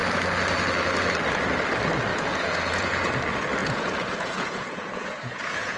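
Steady rushing noise of wind and road from a moving camera, with a low rumble underneath; it drops away briefly twice near the end.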